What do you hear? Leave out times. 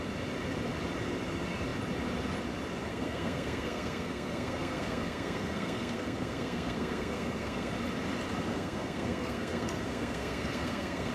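A freight train of loaded car-transport wagons rolling past at steady speed: a continuous rumble and clatter of steel wheels on the rails, with a faint high ringing over it.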